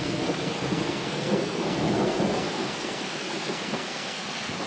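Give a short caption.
Heavy downpour hissing steadily.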